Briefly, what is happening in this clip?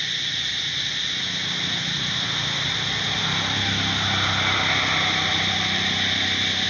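Insects droning steadily in a high, even chorus that slowly grows louder.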